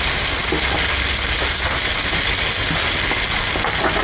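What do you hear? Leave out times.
Diced bacon sizzling in a small frying pan over a wood-burning camp stove: a steady frying hiss with scattered sharp pops.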